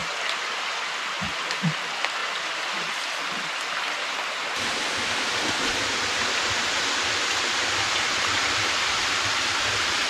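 Steady rush of a small woodland stream flowing nearby, with a few soft thumps about one and a half seconds in. About halfway through, a low rumble joins the water noise.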